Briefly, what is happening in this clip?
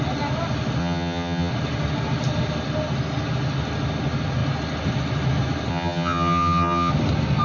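Caterpillar 320C hydraulic excavator's diesel engine running steadily under work.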